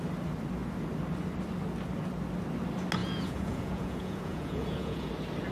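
A golf wedge strikes the ball on a chip shot: one sharp, clean click about two and a half seconds in. The ball was sitting up on paspalum grass. A brief high chirp follows just after, over a low steady background hum.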